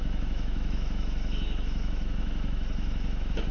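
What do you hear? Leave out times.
Exhaust of a 2015 MINI Cooper Hardtop with John Cooper Works tips, the engine idling with a steady low rumble.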